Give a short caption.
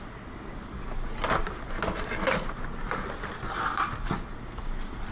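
Soccer trading cards being handled in plastic sleeves and top loaders: rustling and crinkling of plastic, with scattered clicks and taps.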